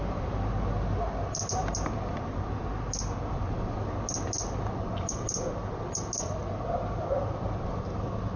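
European robin giving short, sharp, high 'tic' calls, about ten of them, mostly in quick pairs, starting about a second in.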